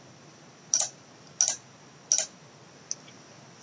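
Computer mouse button clicked three times, about two-thirds of a second apart, then one faint tick.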